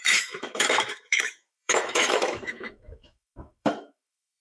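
Kitchen clatter of utensils and measuring cups clinking against dishes and bowls while brown sugar is measured out, in irregular bursts over the first three seconds, then two light clicks.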